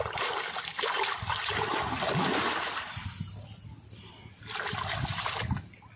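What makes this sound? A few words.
water splashing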